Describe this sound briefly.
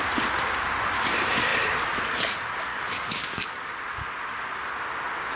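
Footsteps through dry grass and pine-needle litter.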